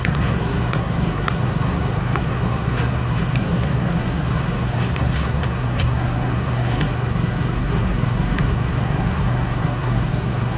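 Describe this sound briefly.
A steady low machine hum, with a few faint light clicks scattered through it.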